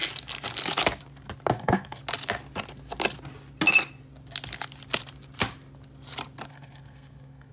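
Plastic blister packaging and foil booster packs crinkling and rustling as they are handled and pulled out of a torn-open blister, then a series of separate crackles and clicks that thin out and stop about two-thirds of the way through.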